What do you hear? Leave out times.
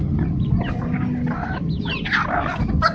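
A flock of free-range hens clucking and calling, many short calls overlapping, some of them quick high calls that fall in pitch. A low steady rumble runs underneath.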